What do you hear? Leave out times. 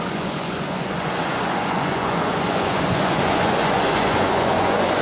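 Turboprop engine and propeller noise of a de Havilland Otter floatplane landing and running along the water on its floats, mixed with the rush of spray. It grows steadily louder over the run.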